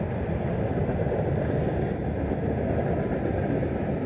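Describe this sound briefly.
CSX freight train passing.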